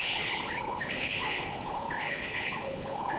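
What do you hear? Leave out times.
Ambient bush sound of birds calling.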